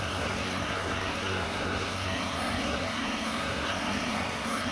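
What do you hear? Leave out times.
DE10 diesel-hydraulic locomotive idling, its V12 diesel engine running with a steady, even hum.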